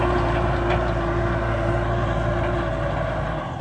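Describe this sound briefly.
Kubota M6040SU tractor's diesel engine running under load as it pulls a disc plough through wet soil.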